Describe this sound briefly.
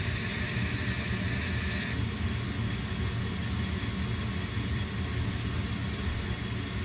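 Gas furnace starting up: its draft inducer blower runs with a steady low hum.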